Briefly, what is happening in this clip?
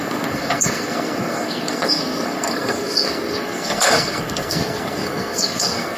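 Metal latch clicks and knocks of a ground-support unit's electrical cabinet door being unlatched and swung open.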